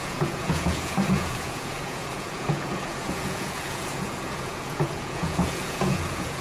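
Chicken karahi sizzling in hot oil in a non-stick wok as it is stirred with a wooden spatula, a steady frying hiss. The spatula knocks and scrapes against the pan about eight times at irregular moments.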